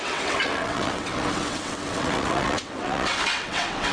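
Stir-frying in a steel wok over a gas wok burner: the steady rush of the burner and sizzling, with the metal ladle repeatedly clanking and scraping against the wok.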